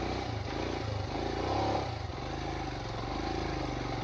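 Royal Enfield Himalayan's single-cylinder engine revving up and down several times in the first two seconds, then running more steadily, as the motorcycle labours up a rocky dirt track.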